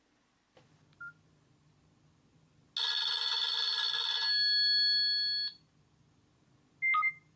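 Nokia 6680 mobile phone's loudspeaker playing ringtone previews as its tone list is scrolled. There is a short beep, then a loud tone from about two and a half seconds in that lasts nearly three seconds and cuts off, and a brief two-note blip near the end.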